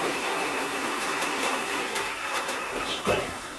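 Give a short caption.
KONE elevator car doors sliding shut.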